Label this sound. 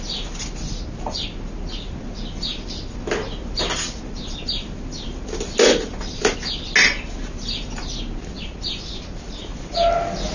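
cookware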